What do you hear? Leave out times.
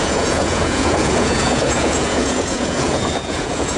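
A long train of empty coal hopper wagons rolling past on a curve, with a steady rumble and clatter of wheels over the rails.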